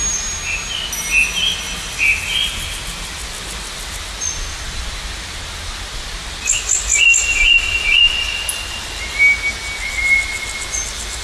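Small songbirds chirping and whistling in short, scattered phrases, busiest about six and a half to eight and a half seconds in, over a steady low background rumble.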